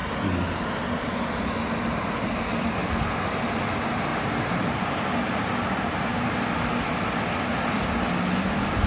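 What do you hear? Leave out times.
Steady wash of surf noise from waves breaking on the shore, starting abruptly after a moment of silence.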